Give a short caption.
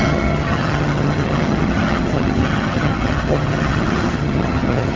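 Diesel engines of a mud-bogged dump truck and a wheel loader pushing it, running hard under load.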